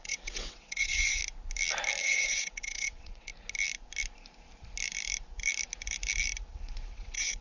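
Small ice-fishing reel being cranked in short spurts, its gears whirring with a high buzz, while a hooked crappie is reeled in. There are a couple of brief pauses in the cranking.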